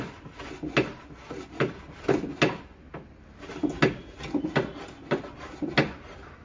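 Hand plane shaving a wooden board in repeated strokes, about one a second, each a short sharp scrape of the blade on the wood. The strokes stop about six seconds in.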